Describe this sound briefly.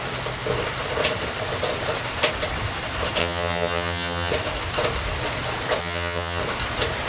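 Hurricane rain falling steadily, with irregular single drops tapping sharply on a nearby surface throughout.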